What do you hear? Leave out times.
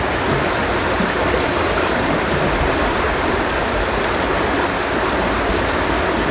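Steady rushing outdoor background noise with a few faint high chirps.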